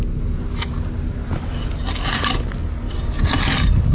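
Loose earth scraping and crumbling at a freshly dug-out burrow: a few scattered clicks and two rough rustling bursts, about two and three and a half seconds in, over a steady low rumble.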